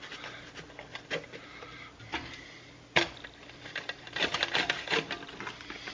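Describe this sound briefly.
Plastic clicks and knocks from a guillotine-style plastic bagel slicer being worked on a soft bun.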